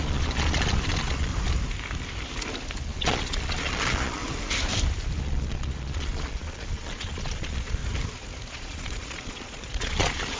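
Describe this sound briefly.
Mountain bike descending a dirt trail: tyres rolling over dirt and roots, with a steady low rumble of wind on the camera microphone and scattered knocks and rattles from the bike over bumps.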